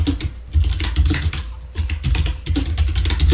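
Computer keyboard being typed on: a run of quick, unevenly spaced keystroke clicks.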